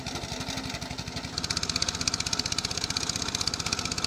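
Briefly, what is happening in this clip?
Small lawnmower-type engine of a long-tail boat motor running steadily as it pushes a bamboo raft, a rapid, even putter.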